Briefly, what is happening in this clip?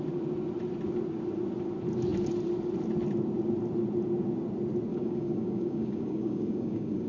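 Steady in-cabin engine and road hum of a Subaru Legacy driving in city traffic.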